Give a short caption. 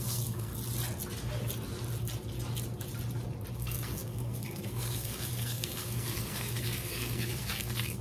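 Gloved hands shaping raw ground beef mixed with uncooked rice into meatballs: soft, irregular squishing and patting of the wet meat, over a steady low hum.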